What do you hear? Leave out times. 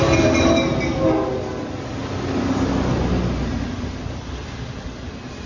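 Horn of the lead EMD GP38 diesel locomotive blowing over the rumble of the approaching locomotives' engines.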